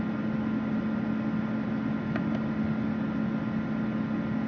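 Steady hum and fan noise from a powered-on Hitbox TIG200P inverter welder, with a couple of faint clicks about two and a half seconds in as its current knob is turned.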